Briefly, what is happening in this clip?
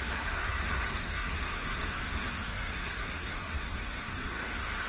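Arctic Cat Firecat F6 snowmobile's two-stroke twin engine running under way, its pitch sagging and rising several times as the revs change, over a steady low rumble.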